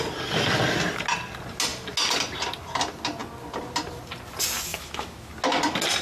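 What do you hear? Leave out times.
Tools clinking and clicking as a socket is fitted to a bolt.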